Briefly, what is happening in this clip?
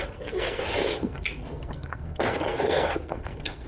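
Close-miked eating: snail meat sucked out of the shells with wet slurps, and chewing in between.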